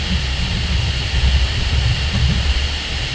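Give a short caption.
The roar of Dettifoss, a very large glacial-river waterfall: continuous rushing noise with a low rumble that rises and falls.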